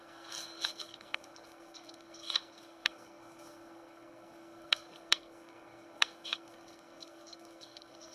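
A crisp ₹2000 banknote being folded and creased by hand: soft paper rustling with several sharp crackles, the loudest about four and a half and six seconds in. A steady low hum runs underneath.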